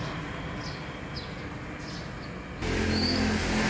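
Steady road traffic noise with a few faint, short high chirps. About three seconds in it cuts abruptly to a louder, steady low hum.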